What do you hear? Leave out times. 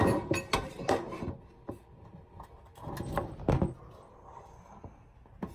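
Things being handled close to the microphone.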